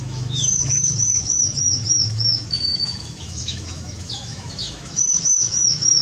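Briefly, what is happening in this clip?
Mixed songbirds calling in an aviary.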